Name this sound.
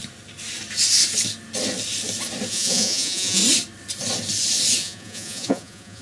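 handling noise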